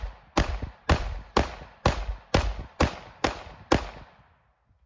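Taurus GX4 9mm pistol firing Underwood 115-grain +P Tac-XP rounds in steady rapid fire. Nine sharp shots come about two a second, each with a short echo, and the last comes about four seconds in. These are the final shots of a 13-round magazine, all fired with no duds.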